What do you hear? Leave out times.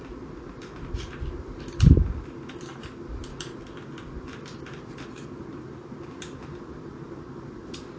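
Small clicks and ticks of small screws and parts being handled and fitted into a foam-dart blaster body, over a steady low hum.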